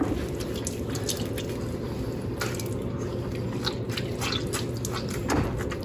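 Water dripping and squishing out of a wet Maltese's coat as it is squeezed by hand over a sink, with scattered faint ticks and two soft knocks, one just after the start and one near the end, over a low steady hum.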